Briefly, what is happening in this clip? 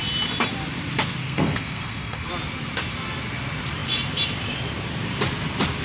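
Glass tumblers clinking and knocking against each other and a steel counter, a few short ringing clinks among scattered sharp taps, over a steady low rumble of road traffic.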